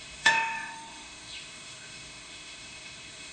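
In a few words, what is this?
frying pan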